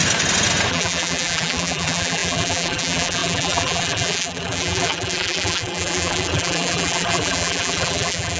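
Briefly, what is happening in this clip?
Cessna 172's piston engine and propeller running steadily at low taxi power, heard from inside the cabin.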